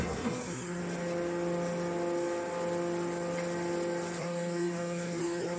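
Hydraulic scrap-metal baler's power unit running with a steady, even hum. There is a short knock just after the start.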